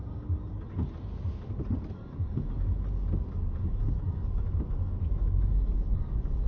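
A car's engine and running gear as it pulls away across a snowy, rutted lot: scattered low knocks, then a low rumble that builds from about two and a half seconds in as the car gets moving.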